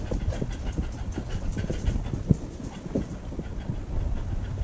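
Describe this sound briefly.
Husky puppy panting quickly, heard close up from a harness-mounted GoPro on her back.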